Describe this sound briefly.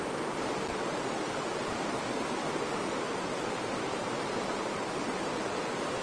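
River water rushing over rocks, loud and steady close to the microphone.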